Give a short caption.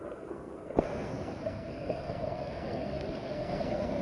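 Steady rush of wind on the microphone and sea water sloshing.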